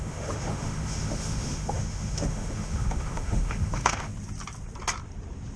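Steady rumble of wind and sea around a small open fishing boat, with a few sharp clicks and knocks of fishing tackle being handled; the two loudest come about three and a half and four and a half seconds in.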